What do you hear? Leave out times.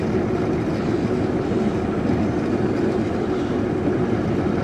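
Bedini SG monopole pulse motor built from a ceiling fan, running with a steady, rapid pulsing hum as its magnet wheel turns.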